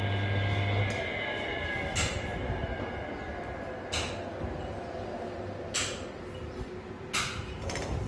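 A lathe's motor hums steadily, then cuts off about a second in, its pitch falling as it winds down. Four sharp metal clanks follow, roughly two seconds apart, as the tool post on the compound rest is worked by hand.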